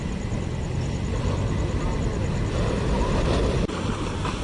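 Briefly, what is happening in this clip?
Heavy surf.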